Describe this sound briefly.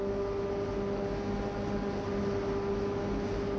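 Claas Jaguar 870 self-propelled forage harvester running under load, chopping miscanthus and blowing it out of the spout: a steady machine drone with a constant hum over a wide rushing noise.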